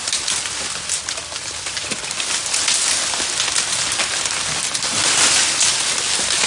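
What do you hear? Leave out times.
Asian elephant feeding in dense undergrowth, pulling at vines and foliage with its trunk: steady rustling of leaves with many sharp snaps of twigs and vines.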